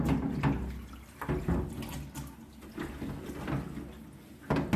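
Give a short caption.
Tap water running and splashing onto a clear plastic refrigerator drawer and into a stainless steel sink as the drawer is rinsed by hand, with uneven splashes and bumps as it is turned under the stream.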